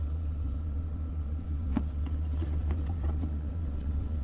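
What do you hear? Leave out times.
Steady low machinery drone, as of a ship's engines or generators.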